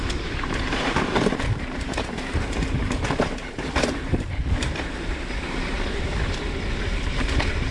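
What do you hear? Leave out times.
Mountain bike riding a dirt singletrack: tyres rolling over the dirt with frequent clatter and knocks over bumps, and a heavy rumble of wind over the microphone.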